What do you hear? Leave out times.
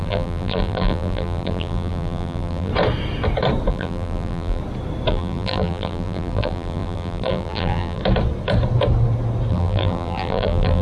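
Irregular small clicks and light metallic taps as the nut on the back of an RV storage-door cam lock is tightened onto its tailpiece.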